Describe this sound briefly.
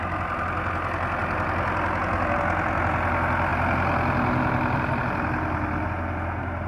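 Belarus 510 tractor's diesel engine running steadily under load as it pulls a cultivator through a flooded rice paddy.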